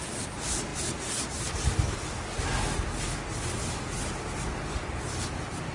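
A tissue rubbing over a hard plastic phone case: faint, repeated wiping strokes, most of them in the first half.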